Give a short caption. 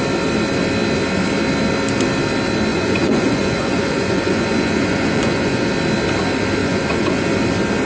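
A steady mechanical drone with several constant tones, like a running shop fan or heater.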